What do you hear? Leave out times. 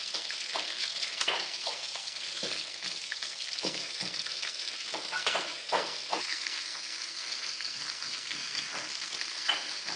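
Fish steaks deep-frying in hot oil in a wok: a steady high sizzle with frequent irregular crackling pops.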